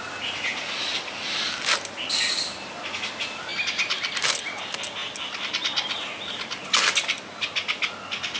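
Bottle gourd leaves crackling and tearing as they are cut on a boti blade, with a few sharp crunches spread through. Birds chirp in the background.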